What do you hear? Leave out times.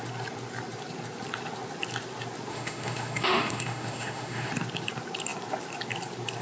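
Cat licking ice cream off a spoon: faint, quick, wet tongue clicks, many in a row.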